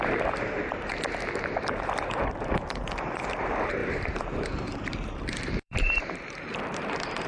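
Wind buffeting the microphone during a chairlift ride: a steady rough rushing with scattered small clicks. The sound drops out for an instant a little past halfway, followed by a short loud bump.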